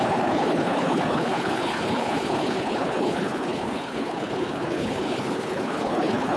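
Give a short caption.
Small ocean waves breaking and washing up over sand and rocks.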